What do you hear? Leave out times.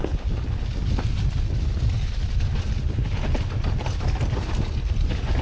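Mountain bike descending a dirt trail, heard from a chest-mounted camera.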